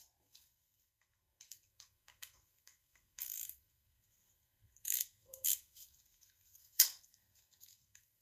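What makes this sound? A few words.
metal parts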